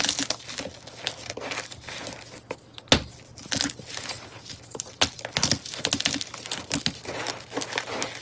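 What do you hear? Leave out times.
Hands crushing and crumbling blocks of pink chalky powder: steady crackly crunching, with many sharp snaps as chunks break and soft sifting of loose powder between them.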